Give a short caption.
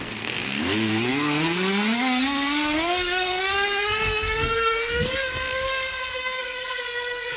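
A plastic bottle pressed against a bicycle's knobby rear tyre, buzzing as the tread strikes it. A few crackling clicks come first.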